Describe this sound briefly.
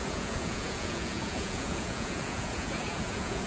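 Steady rushing of river water pouring over a low concrete dam and spillway, an even roar with no let-up.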